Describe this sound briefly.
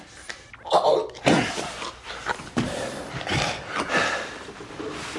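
Two men fighting: a man's strained grunts and groans, several in a row, with heavy thuds in between.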